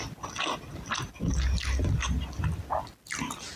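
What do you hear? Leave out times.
Close-miked chewing of a mouthful of kabsa rice: irregular wet mouth clicks and smacks.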